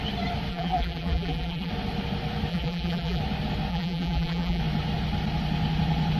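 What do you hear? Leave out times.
Washing machine drum on its spin cycle, heard from inside the drum: a steady hum and rumble that rises slowly in pitch and gets louder as the spin speeds up from about 600 toward 750 rpm.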